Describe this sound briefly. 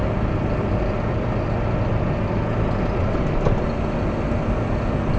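Tractor engine running steadily, heard from inside the cab while the front loader is worked by joystick.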